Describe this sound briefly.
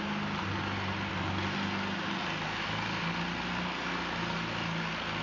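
Minneapolis Moline pulling tractor's engine running hard under load as it drags a weight-transfer sled.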